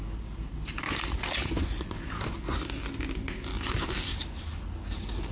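Glossy paper catalogue pages being handled and turned: a scatter of soft rustles and flicks, loudest about half a second in.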